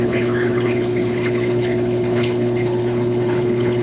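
Aquarium running: a steady low hum with water trickling and a few faint ticks.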